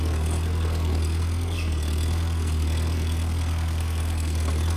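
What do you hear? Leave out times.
Diesel engine of heavy earthmoving machinery running.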